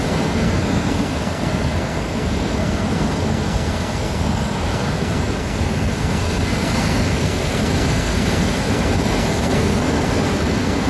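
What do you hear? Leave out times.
Rough sea surf breaking and washing over a rocky granite shore.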